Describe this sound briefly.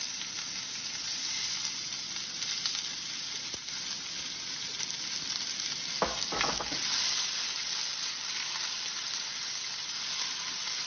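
Diced onions and bell peppers sizzling as they fry in hot oil, stirred with a wooden spoon.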